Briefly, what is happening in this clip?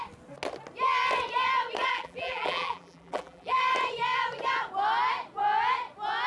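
A squad of high school cheerleaders chanting a cheer in unison, the words shouted in a steady rhythm, with sharp claps.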